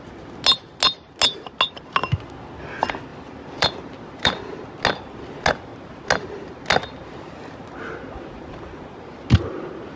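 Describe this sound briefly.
Hammer striking rock in a series of sharp blows, some with a short high metallic ring, as the rock around a hole is chipped away.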